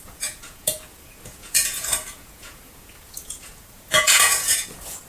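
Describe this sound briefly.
Steel ladle clinking against a stainless steel pot: a short clatter as it is lifted from the pot.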